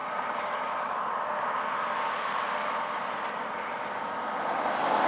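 Distant freight train hauled by GE AC4400CW diesel-electric locomotives, heard as a steady faint drone with a few faint steady tones as it rounds a curve. Near the end a broad rush of noise swells up.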